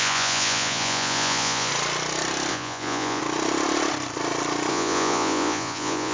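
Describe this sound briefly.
ATV engine running while the four-wheeler is ridden across grass, its pitch rising and falling as the throttle changes.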